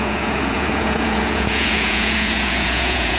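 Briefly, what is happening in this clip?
A JCB tracked excavator's diesel engine runs steadily under load, with steady whining tones from the hydraulics as the boom and bucket work and the upper body swings.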